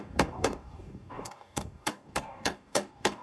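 Claw hammer driving nails through a metal bracket into a wooden foundation beam: quick, even strikes about four a second, with a short pause about half a second in.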